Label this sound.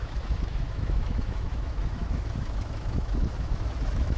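tractor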